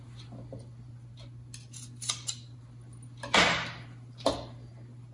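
Metal garlic press worked by hand while crushing garlic cloves: a few light metal clicks, then a sharp clack about three and a half seconds in and a smaller one about a second later.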